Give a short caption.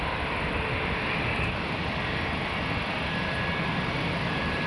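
Jet aircraft engines running with a steady rushing roar, growing gradually louder as the aircraft comes nearer.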